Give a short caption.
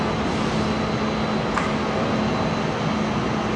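Laser welding machine's cooling fans and electrics running steadily: an even whoosh of fan noise with a constant low hum. A few faint clicks and knocks come as a monitor and its cables are handled.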